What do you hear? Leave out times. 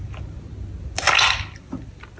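Soaked, mushy Palmolive soap bars being squeezed and crumbled by hand in a tub of soapy water, making wet squishing and crunching sounds.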